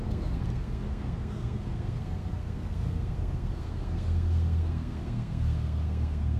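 Steady low rumble that swells twice, around the middle and again near the end.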